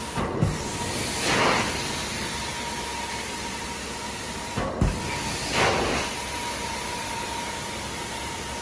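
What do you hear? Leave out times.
Carpet-cleaning extraction wand spraying and vacuuming.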